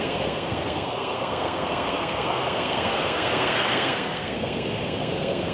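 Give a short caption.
Surf breaking on a sandy beach.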